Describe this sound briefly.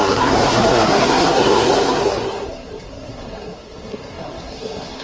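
Tokyo Metro 05N series train running loudly into an underground station.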